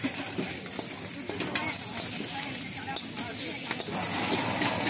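Food frying in a street-stall wok: a steady sizzle with repeated sharp clinks and scrapes of a metal spatula against the wok, coming more often from about two seconds in.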